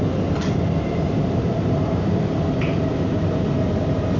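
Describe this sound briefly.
Cabin noise of an SMRT R151 (Alstom Movia) metro car running on the East-West Line: a steady rumble of wheels on rail with a faint steady whine. A few short clicks sound through it.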